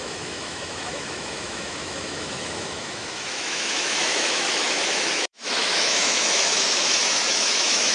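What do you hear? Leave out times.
Waterfall water pouring and splashing over rock, a steady rushing hiss.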